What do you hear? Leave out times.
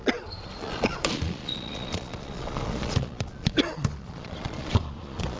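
A basketball dribbled and bouncing on a hard gym floor, a run of sharp thuds, with short high sneaker squeaks and players' indistinct voices and shouts.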